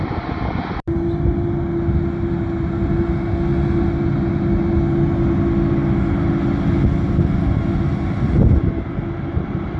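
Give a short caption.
Krone Big X 630 self-propelled forage harvester chopping grass under load.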